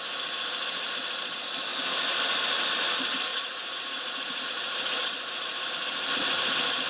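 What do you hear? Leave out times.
Scale RC model truck's hydraulic loader crane running: the electric hydraulic pump and gearing whine steadily, swelling louder several times as the crane lifts and swings. A couple of sharp clicks stand out.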